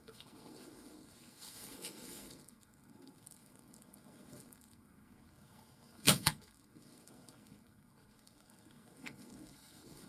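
Palette knife working oil paint in soft scraping strokes, with a sharp double click about six seconds in and a lighter click near the end.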